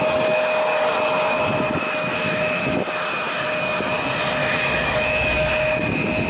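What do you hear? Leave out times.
Embraer E-Jet regional jet's twin turbofan engines running, a steady two-tone whine over a rushing rumble.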